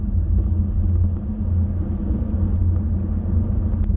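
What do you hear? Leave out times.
Steady low rumble of wind and road noise from riding a road bike at race speed, with a few faint clicks.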